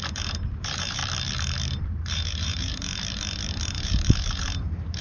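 Spinning reel being cranked, a fast whirr of its gears in spells with short pauses between turns. A dull thump about four seconds in.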